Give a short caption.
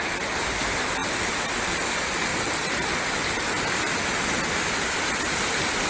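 Flash-flood water rushing through a wadi channel: a steady, full rush of muddy torrent.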